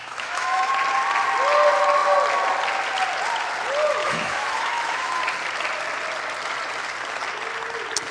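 Church congregation applauding, with a few voices calling out over the clapping. The applause swells over the first two seconds, then slowly dies away.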